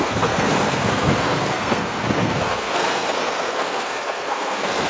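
Wind and surf at the shoreline: a steady rushing hiss, with gusts buffeting the microphone in the first half that die down a little past halfway.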